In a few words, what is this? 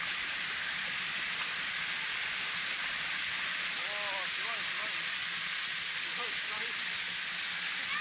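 water spray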